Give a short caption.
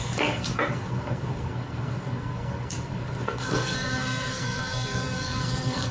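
A few short wet splashes from rinsing and spitting at the sink.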